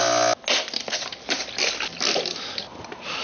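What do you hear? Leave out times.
Viair TLC Plus mini compressor running with a steady buzz while trying to seat a tubeless tire bead that isn't seating.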